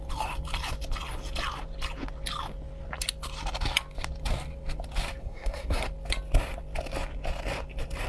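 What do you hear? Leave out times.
Pink crushed ice being bitten and chewed close to the microphone: a dense run of crisp crunches.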